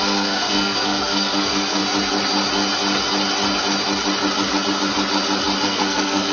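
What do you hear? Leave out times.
Electric stand mixer running steadily at one speed, its twin beaters whipping egg whites and caster sugar into meringue.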